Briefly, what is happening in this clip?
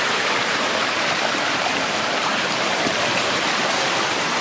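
Steady rushing of stream water running over rocks, an even, unbroken sound.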